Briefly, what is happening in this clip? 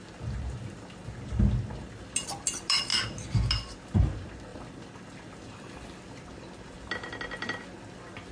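Metal fork clinking and scraping against a ceramic bowl in three clusters of quick, ringing taps.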